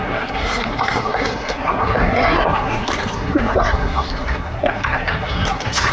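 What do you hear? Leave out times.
Water splashing and trickling around a plastic sit-on-top kayak being paddled: scattered drips and small splashes from the paddle and water lapping at the hull.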